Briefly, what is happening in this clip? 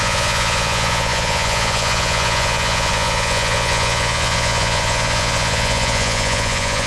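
Single-cylinder diesel engine of a walk-behind power tiller running steadily under load as it drags a wooden levelling plank over tilled soil.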